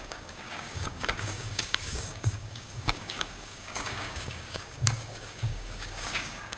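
Room tone of a quiet meeting hall with scattered small clicks and knocks from people handling papers and objects at tables, the sharpest knock about five seconds in.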